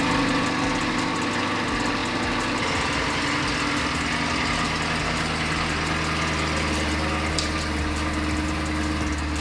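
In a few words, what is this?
car engine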